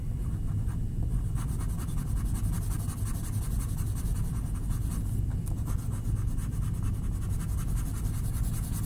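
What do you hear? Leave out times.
Steady scratchy scribbling of colouring in on paper, pressed hard, with a few brief pauses.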